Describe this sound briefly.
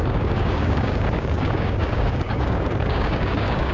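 Steady rush of wind on the microphone of a sport motorcycle moving at road speed, with engine and road noise underneath.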